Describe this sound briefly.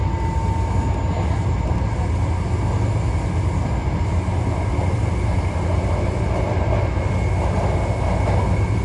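Hankyu 1300 series electric train running steadily.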